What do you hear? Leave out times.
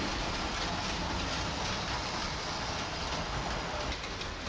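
Gauge 0 tinplate model trains running on metal track, a continuous rolling rattle and whir.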